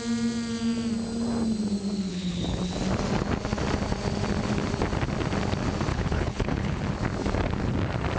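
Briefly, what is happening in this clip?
Quadcopter drone's E300 motors and propellers heard from the onboard camera.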